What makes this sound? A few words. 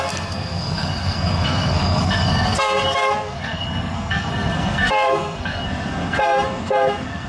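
freight train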